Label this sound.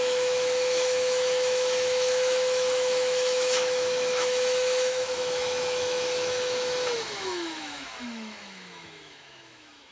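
vacuum cleaner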